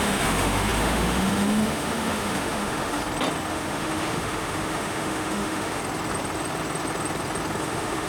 Soundscapes > Urban
Splott - Ambience Engine Noise Cars Vans Birds Train - Railway Street
fieldrecording, splott, wales